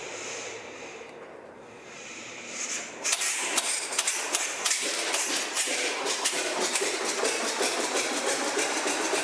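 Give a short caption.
Early J. I. Case tractor's cross-mounted four-cylinder gasoline engine being turned over by hand at its flywheel, with a wave of hissing at each turn and a few sharp clicks.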